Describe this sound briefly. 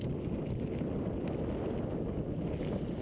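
Wind buffeting the microphone of an action camera on a mountain bike's handlebars, mixed with the noise of the tyres and frame on a rough grassy trail at speed.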